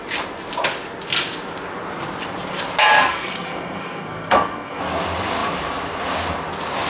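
Wooden venetian blind being let down on its cord: light clicks and knocks of the slats and head-rail parts, two sharp wooden clatters about three and four seconds in, then a softer rattling of the slats as they settle.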